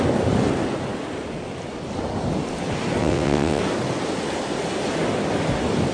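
Waves washing on open water, with wind buffeting the microphone. The wash swells and eases in slow surges.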